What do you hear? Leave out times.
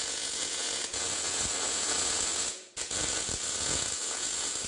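Electric arc welding on the steel tire carrier.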